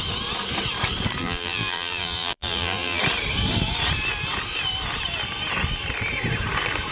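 Drag of a Daiwa Saltiga 6000GT spinning reel running steadily as a hooked bluefin tuna pulls line off the spool, with a faint wavering squeal. It breaks off for a moment about two seconds in.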